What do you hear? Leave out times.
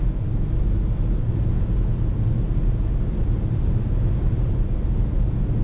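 Cabin noise of a 2016 VW Tiguan at close to 190 km/h near its top speed: a steady, loud blend of wind, tyre and engine noise as the car slowly keeps gaining speed.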